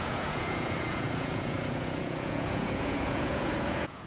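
Hino 500 box truck's diesel engine running loud as it rounds the bend close by. The sound cuts off suddenly about four seconds in, leaving quieter road noise.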